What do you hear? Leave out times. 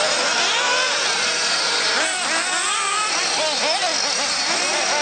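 Several 1:8-scale nitro RC buggy engines buzzing at high pitch, overlapping and rising and falling in pitch as the cars rev up and back off through the corners.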